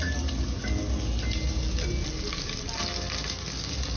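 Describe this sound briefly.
Sliced onion sizzling and crackling steadily as it fries in hot oil in a deep pot.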